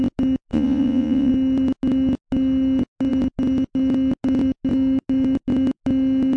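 A woman's Bhramari pranayama (humming-bee breath) hum, a steady nasal 'mmm' held on one low pitch through the exhalation. It is broken up again and again by sudden brief dropouts to silence, about every half second.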